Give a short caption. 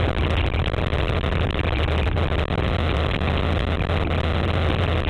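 Mountain bike ridden over a rough dirt trail, heard through a camera mounted on the bike: steady wind buffeting and a low rumble, with frequent rattles and knocks from the bumpy ground.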